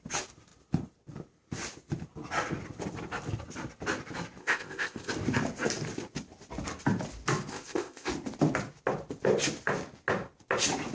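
Yellow Labrador retriever breathing in quick, short pulses, panting and sniffing as she works a sofa's cushions while searching for bed bugs.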